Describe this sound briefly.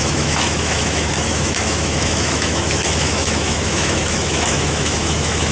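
Steady watery hiss on the open deck of a pole-and-line tuna boat, with scattered sharp knocks.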